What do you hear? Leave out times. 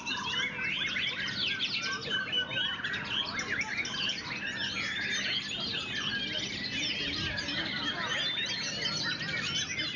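White-rumped shama singing continuously: a fast, varied stream of whistles, trills and chattering phrases, over a low steady hum.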